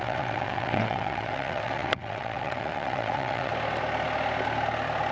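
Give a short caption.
Farm tractor engine running steadily.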